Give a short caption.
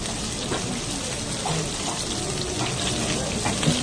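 Battered bhajias (fritters) deep-frying in a large kadai of hot oil: a steady sizzle and bubble of the oil around the frying batter.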